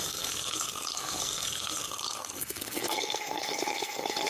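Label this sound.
slurping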